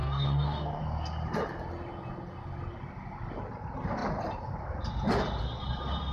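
Running noise of a moving Kolkata tram: a steady low rumble of the car on its rails, mixed with the traffic alongside. Two sharp knocks stand out, about one and a half seconds in and again about five seconds in.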